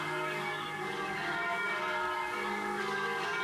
Carlisle Cathedral, Abbey St, Carlisle, UK - Bells of Carlisle Cathedral
Bells of Carlisle Cathedral, wind in nearby trees, some slight wind distortion on the microphone, people passing and chatting. Recorded with members of Prism Arts.
Cumbria, England, United Kingdom, 27 June 2022, 11:40